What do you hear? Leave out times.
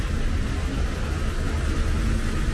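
Road traffic on a city street.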